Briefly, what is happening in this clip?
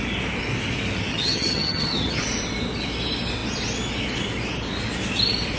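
Water hissing steadily from a small shower sprayer over a flight cage of canaries, with many short canary chirps and calls throughout, a few louder than the rest.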